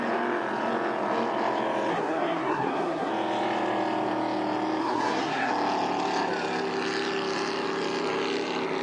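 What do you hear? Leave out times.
Racing hydroplane engines running at speed, a steady, even drone as the boats run down the course.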